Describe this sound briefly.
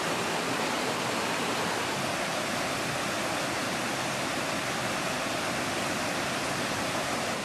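Steady rushing of a rocky mountain stream, water pouring over stones in an even hiss.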